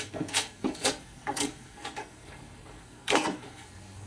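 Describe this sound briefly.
A 14 mm ratchet clicking as it snugs down a mirror mounting bolt on a scooter handlebar.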